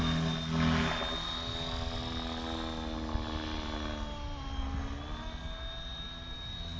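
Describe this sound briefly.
Electric RC helicopter in flight, driven by a Scorpion 4025-890 brushless motor on a 6S battery: a steady rotor drone with a high motor whine above it. The pitch dips and rises again several times, and the loudness swells and fades as it flies.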